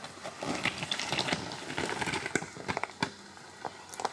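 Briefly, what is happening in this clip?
Ford Explorer's tyres crunching slowly over loose rocks and gravel, with many sharp cracks and pops of stones.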